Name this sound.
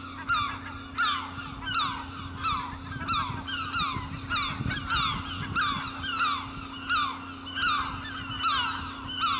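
goose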